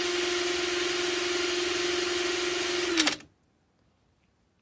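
Electric power drill running at steady full speed with a steady hum, spinning a brake wheel cylinder piston held in its chuck while the piston's seal surface is dressed with emery paper. The drill is switched off a little over three seconds in, and its pitch drops as it winds down.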